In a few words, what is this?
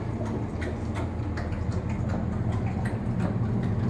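hum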